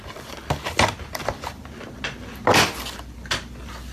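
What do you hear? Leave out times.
Scissors cutting paper: scattered sharp snips and paper rustling.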